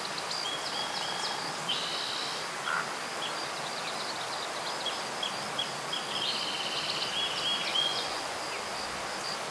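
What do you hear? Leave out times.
Wild birds singing in open country.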